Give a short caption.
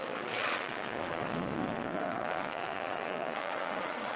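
Ice hockey play in a rink: repeated sharp knocks of pucks and sticks on the boards and ice, with voices shouting from the players and the bench.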